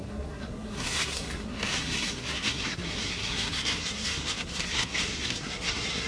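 Close-miked closed-mouth chewing of a bite of steak and cheese sub, a soft crackly sound from about a second in, over a steady low hum in the car's cabin.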